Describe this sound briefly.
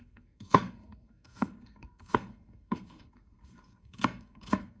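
Kitchen knife dicing onion on a white plastic cutting board.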